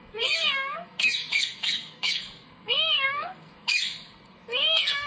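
Pet rose-ringed (Indian ringneck) parakeet calling: a string of short, sharp, falling squawks, mixed with three longer wavering meow-like calls that rise, dip and rise again.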